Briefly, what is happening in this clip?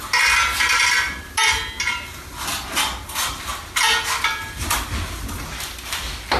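Portable aluminium sheet-metal brake bending a strip of aluminium trim coil to 90 degrees: a handful of scattered metallic clunks and creaks from the handle and bending leaf, two of them ringing briefly.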